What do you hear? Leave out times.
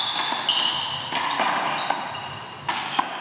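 Sneakers squeaking over and over on the court floor as players shuffle and cut.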